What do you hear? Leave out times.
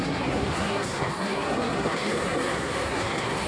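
Loaded freight cars of a Union Pacific manifest train rolling past close by: steady rumble and clatter of steel wheels over the rail, with a faint high wheel squeal.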